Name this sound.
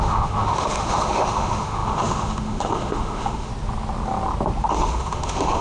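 splashing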